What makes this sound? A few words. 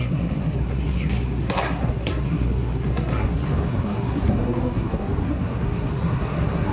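vehicle engine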